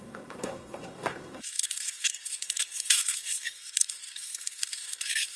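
Plastic front bezel of an LCD monitor being pressed onto its frame, clips clicking and snapping into place. About one and a half seconds in, the sound abruptly loses all its low end and becomes a sped-up stretch of the same handling: a dense patter of high-pitched clicks and chirps.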